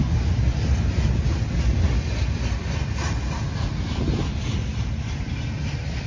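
Freight train rolling past: a steady low rumble of wagon wheels on the rails, with scattered short clicks and squeaks.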